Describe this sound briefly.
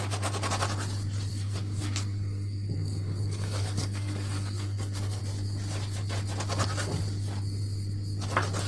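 Silicone pastry brush swishing and dabbing a wet butter-and-milk glaze over the crust of a baked loaf, in short irregular strokes with a couple of light clicks, over a steady low hum.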